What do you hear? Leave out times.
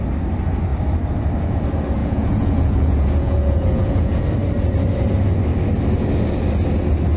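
Hitachi diesel-electric locomotive no. 4510 running slowly past close by.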